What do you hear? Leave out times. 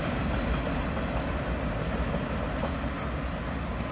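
Freight train's boxcars rolling by on the track, a steady low rumble of wheels on rails.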